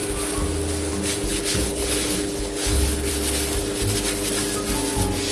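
Gloved hand pressing and smoothing a layer of cooked rice flat in a metal baking tray, the plastic glove rustling and rubbing over the rice in short, irregular strokes.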